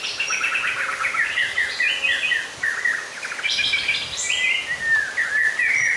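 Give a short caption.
Many small birds chirping and trilling without a break, their calls overlapping, with quick rapid trills and sharp upward and downward pitch sweeps.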